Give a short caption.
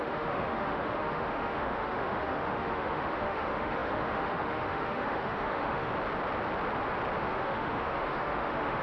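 Loud, steady wind rush and propeller noise picked up by a camera mounted on a Durafly Tundra electric RC plane in flight, with a faint steady tone running under it.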